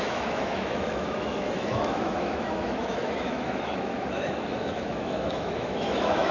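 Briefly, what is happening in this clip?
Indistinct chatter of many voices echoing in a large indoor sports hall, with occasional light clicks of table tennis balls.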